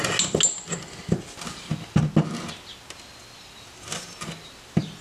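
Pieces of steel billet clinking and knocking against each other and on a steel worktable as they are stacked and handled, in a dozen or so separate strikes, with the loudest pair about two seconds in and a last knock near the end.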